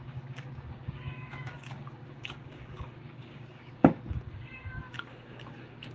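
A cat meowing a few times in short high calls, with one sharp click about three and a half seconds in, over a steady low hum.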